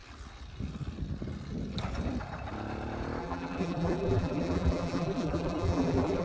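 80cc bike engine pulling away and gathering speed, getting steadily louder. From about the middle, a loud rushing wind noise on the microphone takes over as the bike gets moving.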